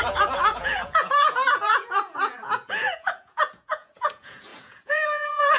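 A person laughing and giggling in short, repeated bursts, with a longer held laugh near the end.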